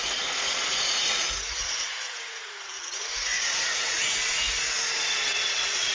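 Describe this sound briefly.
Angle grinder with a thin cut-off wheel cutting steel, its motor pitch dipping and recovering as the wheel bites into the metal.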